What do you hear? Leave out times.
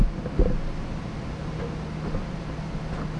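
Steady low mechanical hum, as of a machine running.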